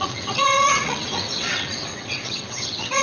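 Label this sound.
hen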